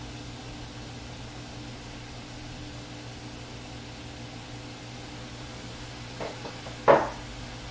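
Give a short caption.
Steady hum of a kitchen appliance fan.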